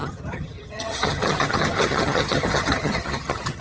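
A dog pawing and digging at the water in a shallow plastic kiddie pool: a quick, irregular run of splashes that starts about a second in and goes on nearly to the end, scooping water out over the rim.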